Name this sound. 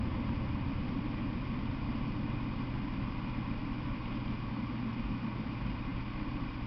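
freight train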